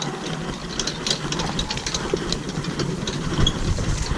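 Pony-drawn Hartland Piccolo carriage rolling at a walk over gravel: wheels crunching and the cart rattling, with many small clicks and knocks from the pony's hooves and the metal frame.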